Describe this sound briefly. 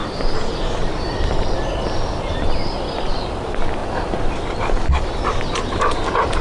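Dog panting in an even rhythm, a golden retriever.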